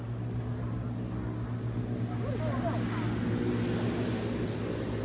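A low, steady engine hum, with a rushing noise that swells and fades around the middle, and brief faint voices.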